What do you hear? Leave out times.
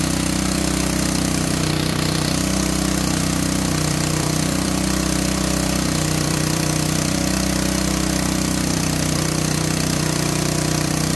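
Portable petrol generator engine, fitted with a water bubbler on its intake, running steadily under load. Its steady hum and its level hold throughout.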